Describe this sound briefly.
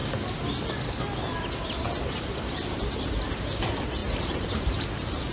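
Ducklings peeping faintly, a steady run of short, high chirps.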